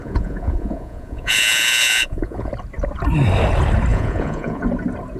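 A diver breathing underwater through the regulator of an OTS Guardian full face mask. About one and a half seconds in comes a short, loud hiss as a breath is drawn through the demand valve. About a second later comes a longer, softer exhale bubbling out through the exhaust.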